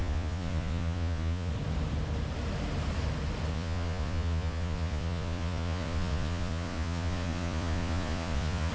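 Moving car ferry heard from the stern deck: the steady low drone of its engines under the rushing, churning water of the propeller wake, with wind, all at an even level.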